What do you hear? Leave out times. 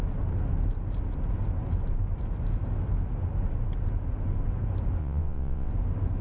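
Steady low rumble of a car at highway speed, heard inside the cabin: tyre, engine and wind noise.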